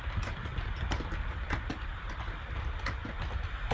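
Typing on a computer keyboard: irregular key clicks, about three a second, over a low steady hum.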